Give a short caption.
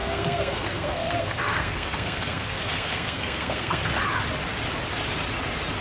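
Steady rain falling, with a small bird's short chirps repeating at irregular intervals over it.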